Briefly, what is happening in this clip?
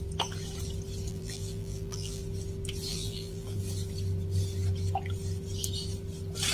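Wooden spoon stirring a thin rice-flour batter in an aluminium pot: faint scraping and swishing, with a few light knocks of the spoon against the pot. A steady low hum runs underneath.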